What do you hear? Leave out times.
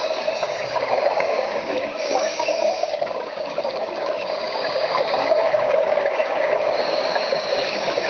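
Steady, muffled rush of moving water recorded underwater by the filming camera, with brief faint hisses coming and going.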